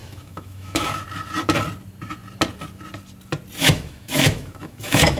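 Chef's knife dicing an onion on a plastic cutting board: a few soft slicing sounds at first, then regular chopping knocks about two a second in the second half.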